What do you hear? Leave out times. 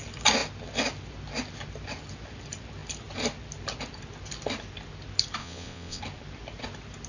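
A person biting and chewing crunchy veggie straws dipped in yogurt: irregular crisp crunches, some louder than others, over a steady low hum.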